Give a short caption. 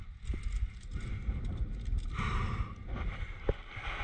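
Wind rumbling on the microphone, with scattered clinks of carabiners and cams on a climbing rack.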